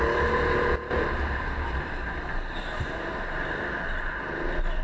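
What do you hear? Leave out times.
Go-kart heard from on board, its motor running hard through laps, the pitch rising and falling again and again as the driver accelerates and lifts through the corners, over a steady high-pitched drone.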